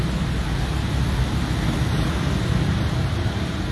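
Steady traffic noise from cars on a rain-wet road: a continuous hiss with a low rumble underneath.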